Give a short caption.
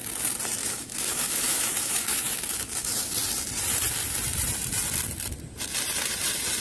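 Durga's Red 15 cm colour sparkler burning with a steady crackling fizz, broken by three very short dips.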